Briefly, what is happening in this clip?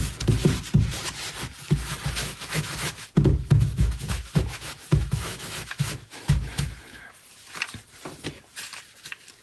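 Hands pressing and rubbing a folded terry towel down onto wet paper on a table to blot the water out.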